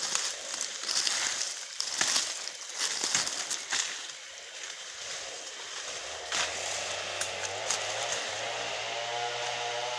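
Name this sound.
chainsaw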